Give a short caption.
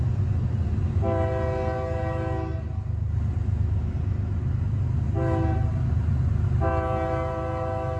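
Approaching freight train's lead BNSF GE diesel locomotives sounding the air horn in the grade-crossing pattern: long, long, short, long, with a long gap after the first blast. A steady low engine rumble grows louder as the train nears.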